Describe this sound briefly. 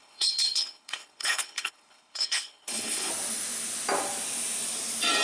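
A quick run of sharp metallic clinks and knocks as the freshly plasma-cut steel center of a car wheel rim is worked loose and handled on a steel table.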